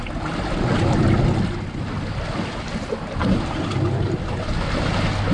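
Open-sea water sloshing and slapping against a small boat's hull, with wind buffeting the microphone and a steady low hum underneath.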